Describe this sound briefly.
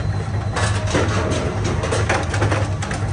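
Forming press running with a steady low hum, with irregular metallic clanks and scrapes as red-hot steel cultivator blades are handled with tongs on its bending die.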